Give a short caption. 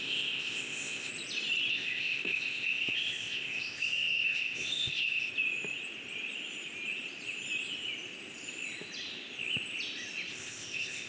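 Several songbirds singing at once: a steady chorus of overlapping high songs, chirps and rapid trills.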